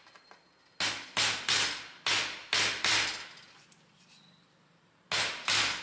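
A hammer striking an LM8UU linear bearing to drive it into a tight-fitting plastic carriage. It comes as a run of sharp strikes about three a second, then a pause of about two seconds, then the strikes start again near the end.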